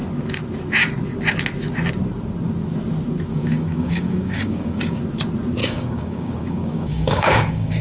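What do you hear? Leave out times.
Kitchen scissors snipping through a raw chicken's backbone: a string of short, sharp snips and clicks.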